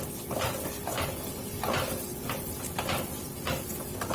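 Metal spatula stirring thick biriyani masala in a nonstick kadai, scraping and tapping the pan in a steady rhythm of a little under two strokes a second, with the masala frying quietly underneath.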